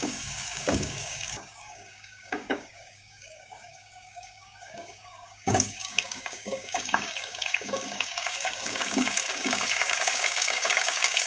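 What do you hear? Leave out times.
Chopped ginger and garlic sizzling in hot mustard oil, stirred with a wooden spatula.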